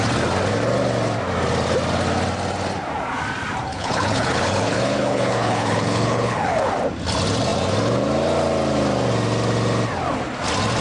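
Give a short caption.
Two vehicle engines, a Dodge Caravan's and a Chevrolet pickup's V8, working hard against each other under load in a tug of war. Both rev up and down again and again, their pitches rising and falling and overlapping.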